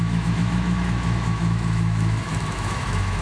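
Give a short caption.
Saab 99 EMS rally car's four-cylinder engine running as the car drives out of the garage and across the yard, its revs rising and falling a few times.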